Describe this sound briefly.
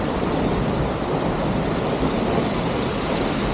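Steady rushing noise of the Hunua Falls waterfall, with gusts of wind buffeting the microphone.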